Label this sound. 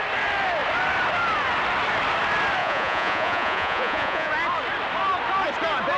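crowd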